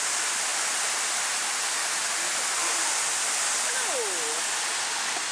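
Waterfall plunging down a rock cliff into the sea: a steady, loud rush of falling water.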